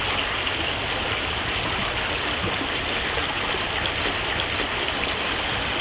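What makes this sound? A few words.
stream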